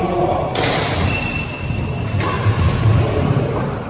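Badminton shuttlecock hits echoing in a large sports hall: three sharp strikes about a second and a half apart, some leaving a short ringing ping, as in a rally.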